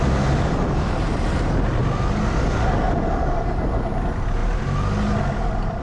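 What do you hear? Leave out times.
Vehicle driving along, engine running with its note rising and falling, over a heavy low rumble.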